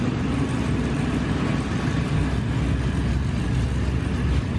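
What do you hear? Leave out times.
A crowd of performance cars running and revving as they roll out, a steady loud engine din with heavy bass.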